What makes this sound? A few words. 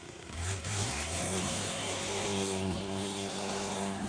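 string trimmer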